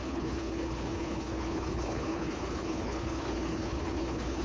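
A boat's engine running steadily, a constant droning hum under the rush of water and wind as the boat moves along. The sound drops out for an instant just after the start.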